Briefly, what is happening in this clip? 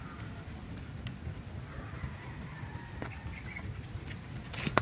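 Forest ambience.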